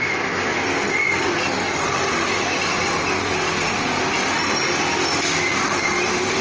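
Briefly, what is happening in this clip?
Steady background noise with a few faint, short, high chirps and a faint click.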